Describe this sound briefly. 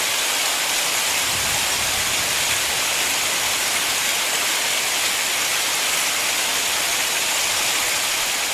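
Heavy rain falling in a steady hiss during a thunderstorm.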